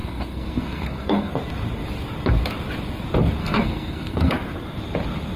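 About half a dozen soft, irregular knocks and clicks over a faint steady hiss, the loudest about one and two seconds in.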